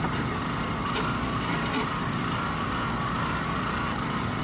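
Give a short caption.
Small gasoline engine of a portable hydraulic rescue-tool power unit running steadily, with crunching and cracking over it as a car's broken window and door are worked.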